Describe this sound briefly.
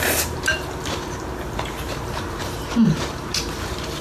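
Chopsticks and spoons tapping and clinking against ceramic soup bowls during a meal of noodle soup: scattered light clicks.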